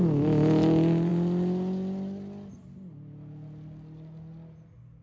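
Subaru Impreza's flat-four engine accelerating hard away. The revs drop at a gear change, climb, and drop again at a second change about two and a half seconds in, with the sound fading as the car pulls into the distance.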